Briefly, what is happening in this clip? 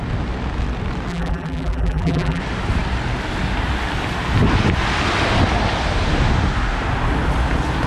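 Rainy city street: wind rumbling on the microphone over a steady wet hiss.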